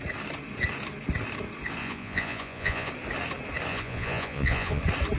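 3-ply face mask making machine running, a steady mechanical clatter with a regular click about twice a second.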